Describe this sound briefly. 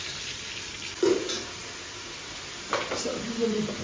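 Browned onions frying in oil in a steel pot, giving a steady sizzle.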